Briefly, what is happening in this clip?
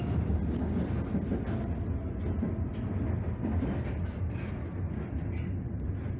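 Tatra KT3UA articulated tram under way, heard from inside the passenger cabin: a steady low rumble of wheels on rail and running gear, with a few light rattles.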